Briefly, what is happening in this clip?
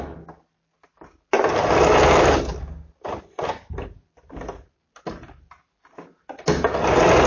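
Sewing machine stitching in short runs.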